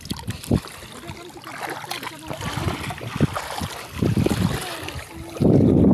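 Legs wading and sloshing through shallow seawater in uneven low swishes, the loudest a second-long rush near the end.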